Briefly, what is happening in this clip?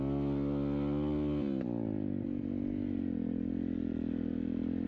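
Dirt bike engines revving up and down with the throttle over rough ground.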